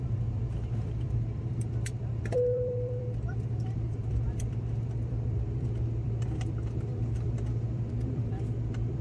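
Steady low engine drone heard inside an airliner cabin as the aircraft rolls out and taxis after landing, with scattered sharp clicks and one short tone about two and a half seconds in.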